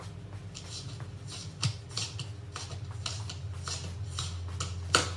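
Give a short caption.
Scattered light clicks and taps of small objects being handled on a table, with a few louder knocks, over a steady low hum.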